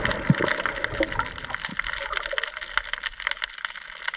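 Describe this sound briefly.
Water gurgling and rushing, heard muffled through a submerged camera, in irregular swells with no steady rhythm.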